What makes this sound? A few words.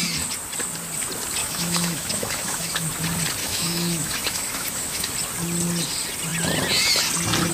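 buffalo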